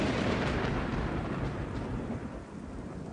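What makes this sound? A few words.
thunder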